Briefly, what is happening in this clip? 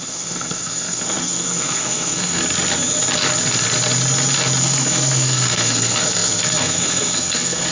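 Battery electric motor and gear train of a 3D-printed model Simplex locomotive running under remote control: a high-pitched whine with clicking gears that swells as it speeds up.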